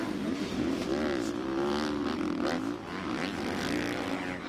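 Several motocross bike engines revving up and down together, their pitches rising and falling over each other as the riders work the throttle through the track.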